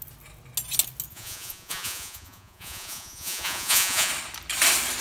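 A plastic shopping basket being picked up, its wire handles clinking and rattling, followed by two louder rustling swells of handling noise in the second half.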